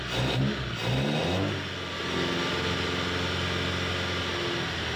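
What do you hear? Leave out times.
Mitsubishi Lancer four-cylinder carbureted engine running just after a carburetor overhaul.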